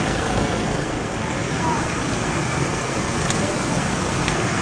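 Steady low rumble of an idling vehicle engine, with a few faint short chirps now and then.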